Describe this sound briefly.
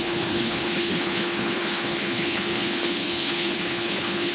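Small soda blaster's nozzle hissing steadily as compressed air and baking soda stream onto the wood, stripping the old finish. A steady hum runs beneath it.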